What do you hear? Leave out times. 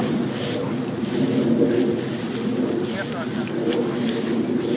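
Indistinct voices over a steady low murmur, with a few short rising squeaky calls.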